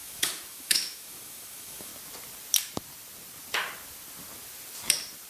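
Casino chips clacking against each other as a hand picks them up and sets them down on a craps table: about five sharp, separate clicks spread a second or more apart.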